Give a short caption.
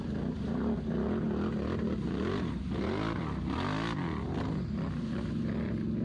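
Can-Am Renegade ATV engines revving up and down over and over as the quads churn through a deep mud hole.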